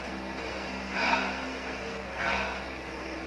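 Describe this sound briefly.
A man breathing hard after an all-out 20-minute cycling effort.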